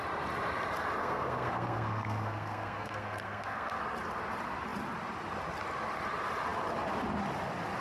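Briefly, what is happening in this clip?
A utensil mixing and mashing guacamole in a plastic tub, with scattered light clicks and scrapes against the plastic, over a steady outdoor rushing noise that swells and fades a few times.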